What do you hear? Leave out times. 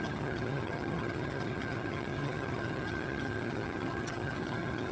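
Robot vacuum running, heard from a camera riding on it.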